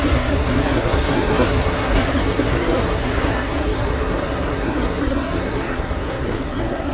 Scarborough, UK - motorcycle road racing 2012 ...
750cc+ practice ... Ian Watson Spring Cup ... Olivers Mount ... Scarborough ... binaural dummy head ... grey breezy day ...